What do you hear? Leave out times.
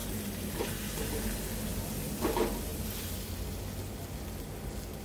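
Semolina-crusted surmai (kingfish) steaks sizzling as they shallow-fry in oil in a metal pan.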